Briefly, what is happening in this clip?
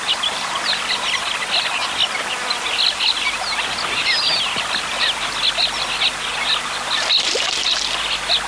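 Water trickling and splashing, with a dense background of small birds chirping.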